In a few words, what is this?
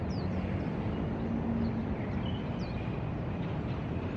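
white-eye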